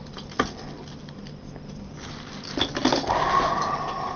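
Hard plastic fishing lures clicking and clinking as they are handled and set down together on a desk mat. There are a few sharp clicks about half a second in and a quick cluster of clicks around three seconds in, then a faint steady noise.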